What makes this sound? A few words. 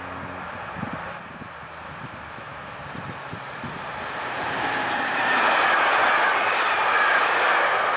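freight train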